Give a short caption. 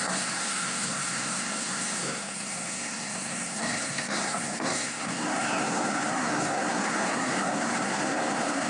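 Class 52 steam locomotive hissing steam.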